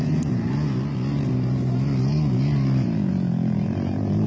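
Quad bike engine running hard, its pitch rising and falling as the throttle is worked on and off.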